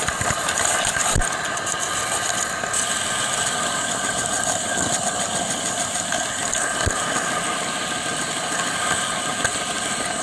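Model train running along the track, heard from a camera riding on it: a steady motor hum and wheel rumble, with sharp clicks, some in close pairs, as the wheels pass over track joints.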